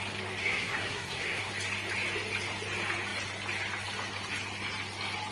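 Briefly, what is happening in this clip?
Water pouring from a pipe down into a stone well, a steady trickling splash, over a steady low hum.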